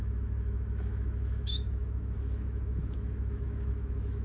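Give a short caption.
Steady low rumble and hum, like a motor running nearby.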